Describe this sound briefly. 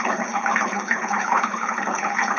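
Bathroom sink faucet running steadily into a basin of water, with hands splashing as a pigeon is rinsed under the stream.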